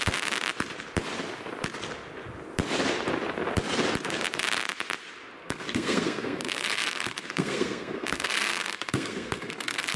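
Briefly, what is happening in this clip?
Hofer Poseidon consumer firework battery (cake) firing, with shell after shell launching and bursting in rapid, uneven succession over a continuous hiss of burning stars.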